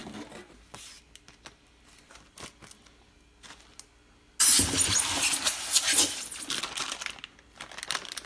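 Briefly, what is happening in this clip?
Clear plastic packaging bags crinkling and rustling as they are handled, with light clicks and knocks. It comes in two main bursts.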